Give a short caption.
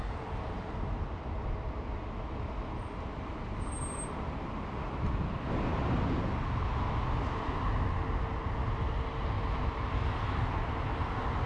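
Steady rumble of wind and road noise from riding a bicycle along a city street, with traffic around.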